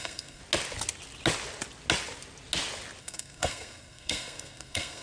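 TOPS American Trail Maker chopping knife striking a thin sweet gum sapling in a steady rhythm of light chops, about eight sharp knocks, roughly one every two-thirds of a second.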